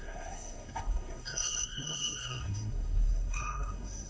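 Young kittens mewing in high, thin calls: a short mew at the start, a longer one of about a second in the middle, and a short one near the end.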